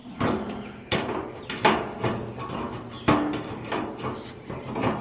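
Square metal tubing of a metal carport frame knocking and scraping as the legs are handled and fitted onto the base rail: a series of sharp clanks at irregular intervals, one ringing briefly.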